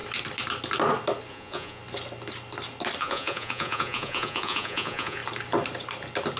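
A spoon stirring thick condensed milk and lime juice in a mug, clinking and scraping against the sides in quick, irregular ticks, with one louder knock about a second in.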